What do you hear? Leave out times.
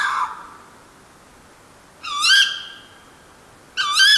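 Recorded tawny owl calls played back.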